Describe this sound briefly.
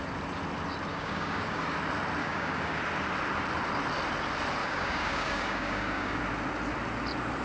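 A vehicle engine running steadily.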